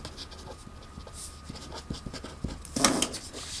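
Writing strokes: short, faint scratches scattered through the pause, over a steady low hum, with a brief rush of noise about three seconds in.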